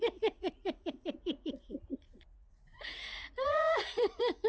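A person laughing hard in quick, high-pitched pulses, about six a second. Around three seconds in there is a short hissing breath and a rising squeal, then the laughing picks up again.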